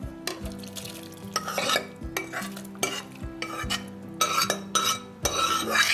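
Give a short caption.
Steel ladle scraping and knocking inside a metal pressure cooker as thick cooked beetroot, tomato and dal mixture is tipped and scooped into a mesh strainer.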